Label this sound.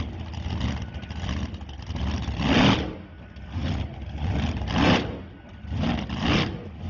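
jet engine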